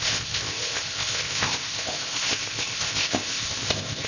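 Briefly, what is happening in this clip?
Whole fresh red chillies sizzling steadily in hot oil in a non-stick pan as a spatula stirs them, with scattered small pops and crackles through the hiss.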